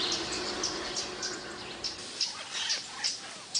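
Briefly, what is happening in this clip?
Tropical forest ambience.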